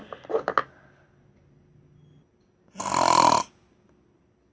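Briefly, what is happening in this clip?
A person imitating snoring.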